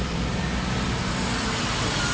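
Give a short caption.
Diesel engines of a bus and heavy trucks pulling through a tight curve.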